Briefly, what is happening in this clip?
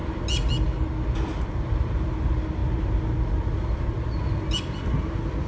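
Outdoor background noise.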